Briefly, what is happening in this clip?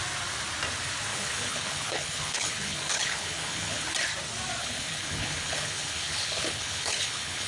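Beef, carrots and cauliflower sizzling in a steel wok while a metal spatula stir-fries them, scraping and clinking against the pan.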